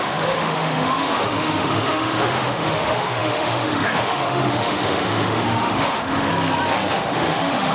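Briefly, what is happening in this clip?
Monster truck engine revving hard, its pitch rising and falling without a break as the truck spins and jumps on the dirt track.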